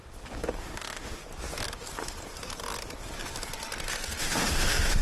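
Mountain bike's rear freehub ticking rapidly as the bike coasts, with wind and tyre noise growing louder near the end.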